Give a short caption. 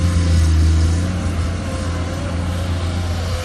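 Komatsu PC210 hydraulic excavator's diesel engine working under load as it dumps a bucket of sand into a dump truck and swings back, with a steady whine over the low engine drone.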